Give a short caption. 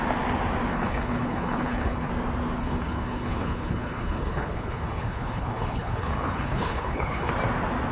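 City road traffic: a steady wash of passing cars and engines.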